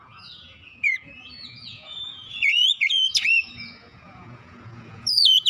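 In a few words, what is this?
magpie-robin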